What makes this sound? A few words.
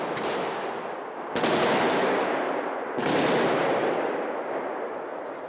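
gunfire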